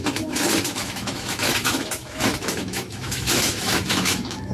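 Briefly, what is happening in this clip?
Plastic gift packaging crinkling and rustling in irregular crackles as it is handled and opened.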